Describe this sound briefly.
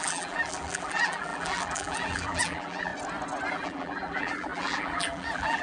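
Dense, unbroken chorus of snow geese calling, many short overlapping honks at once.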